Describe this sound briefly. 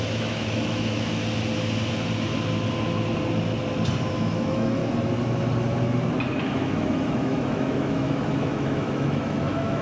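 XY-OQ-7000K double-deck serviette tissue folding machine running steadily: a continuous mechanical hum with several held tones from its drives and rollers, and a few faint clicks.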